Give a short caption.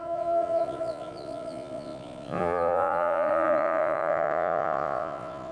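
Soundtrack opening.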